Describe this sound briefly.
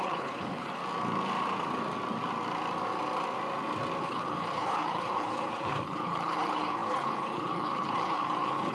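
Oreck Orbiter orbital floor machine running steadily, its bonnet pad scrubbing over carpet.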